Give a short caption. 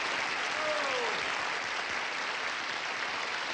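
Studio audience applauding steadily.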